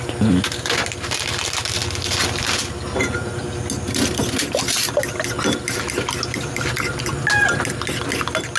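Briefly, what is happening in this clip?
A rooster crows and chickens cluck in the background while eggs are cracked and tapped into a ceramic bowl.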